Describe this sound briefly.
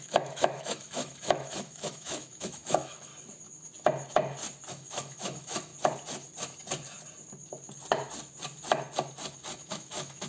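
Knife chopping cabbage finely on a cutting board.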